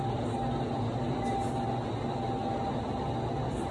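Vertical wind tunnel running: the steady rumble of its fans and rushing air, with a faint whine on top.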